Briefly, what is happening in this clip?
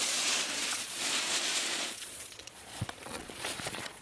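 Footsteps crunching through dry leaf litter and brushing through undergrowth.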